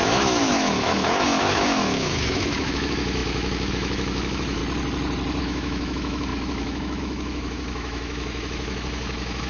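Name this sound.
motorcycle engine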